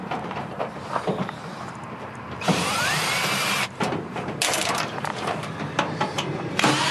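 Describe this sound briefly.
Cordless drill-driver backing screws out of a microwave oven's sheet-metal casing.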